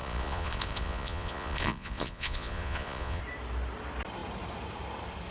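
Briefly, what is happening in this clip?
A car tyre rolling slowly over small plastic objects on asphalt, over the car's low rumble: scattered sharp cracks and snaps as LED tea lights and a plastic toy are crushed.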